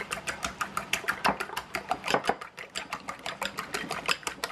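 Fork beating eggs in a ceramic bowl: a rapid, even clicking of the fork against the bowl, about eight strokes a second.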